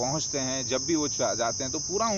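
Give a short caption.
A steady, high-pitched insect drone, unbroken, under a man speaking.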